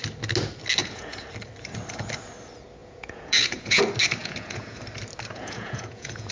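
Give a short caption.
Small metal clicks, taps and knocks of a hand screwdriver and a carburetor being handled on a workbench as the carburetor's screws are backed out. They come scattered with short gaps.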